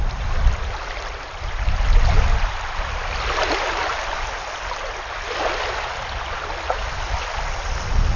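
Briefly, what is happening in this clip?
Sea water washing and lapping in small waves.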